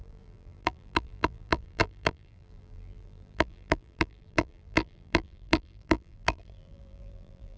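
A wooden baton striking the spine of a DW Viper bushcraft knife to split a piece of wood (batoning): six sharp knocks at about three a second, a pause of about a second, then nine more.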